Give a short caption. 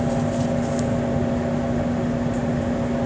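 Steady machine hum with a few steady tones underneath, the background noise of a small room.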